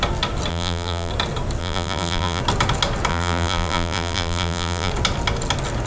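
Hand tools being worked on a VW ALH TDI engine: a run of light, irregular metallic clicks, several a second, over a low steady hum.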